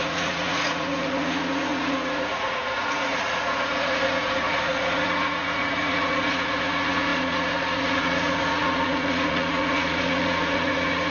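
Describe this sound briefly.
Tractor engine and the mounted Pellenc TRV60 pre-pruning machine running steadily while its rotating disc stacks cut through vine canes.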